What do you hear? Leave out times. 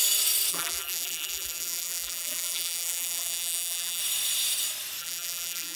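An electric power tool running loud and high-pitched.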